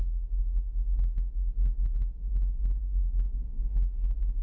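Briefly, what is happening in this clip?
Heavy low rumble of a vehicle driving, picked up by a camera mounted on its hood.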